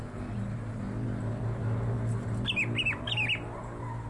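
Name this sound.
leafbird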